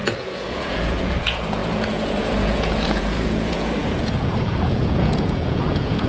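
Wind rumbling on a bike-mounted action camera's microphone as the tandem bicycle rolls along, louder and fuller after about four seconds. A low steady hum runs underneath for the first few seconds.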